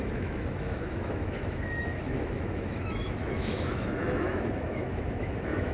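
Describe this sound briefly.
Freight train of covered grain hopper cars rolling past close by: a steady rumble of steel wheels running on the rails.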